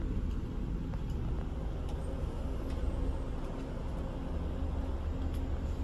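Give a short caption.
Scania K360 IB coach driving on the road: a steady low rumble of engine and road noise, with a few faint light clicks or rattles.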